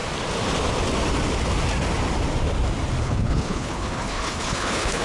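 Surf breaking and washing against the boulders of a rock jetty, with wind rumbling on the microphone. The wash swells to its loudest about three and a half seconds in.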